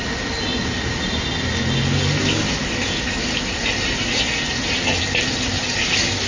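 Hot oil sizzling in a wok as a long metal ladle swirls it, with the ladle scraping the pan in short strokes and one sharp clink a little past five seconds. A steady low rumble runs underneath.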